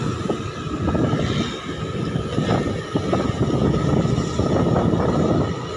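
Motorcycle running at riding speed, with an irregular low rumble of wind buffeting the microphone.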